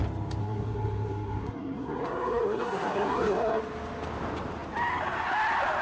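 Road vehicles in traffic: a low engine rumble, then a vehicle passing close and sounding its horn, the tone falling in pitch as it goes by, followed about four and a half seconds in by a brief rush of passing-car and tyre noise.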